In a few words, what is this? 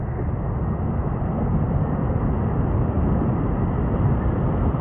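stream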